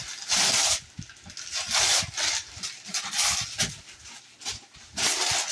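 Wrapping paper being torn and crumpled off a cardboard gift box, in several short rips about a second apart.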